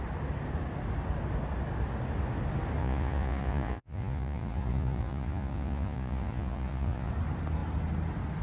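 Steady city traffic noise, an even rushing hiss with a low rumble underneath, broken by a split-second dropout about halfway through.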